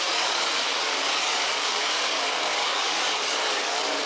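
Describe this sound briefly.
A pack of World of Outlaws winged sprint cars, their methanol-burning 410 V8s running together as the field goes past at speed, a loud, steady, dense wall of engine noise.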